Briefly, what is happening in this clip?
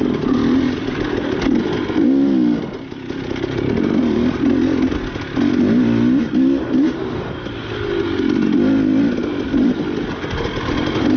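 Enduro dirt-bike engine revving up and down over and over as the throttle is worked on a rough trail.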